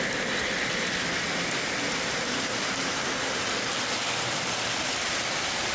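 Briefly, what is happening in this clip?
O gauge three-rail model trains running on the layout.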